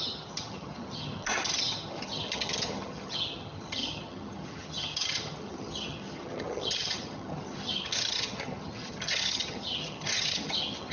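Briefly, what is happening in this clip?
Ratchet wrench on a long extension clicking in short repeated strokes while a spark plug is worked loose or out of its well.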